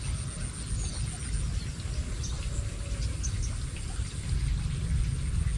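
Rural outdoor ambience: a steady low rumble with faint, scattered high chirps of birds and insects.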